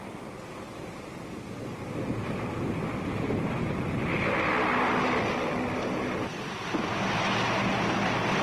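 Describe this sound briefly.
Four-engine turboprop of a ski-equipped C-130 Hercules running on final approach to a snow skiway, a steady drone with a rush of noise growing louder.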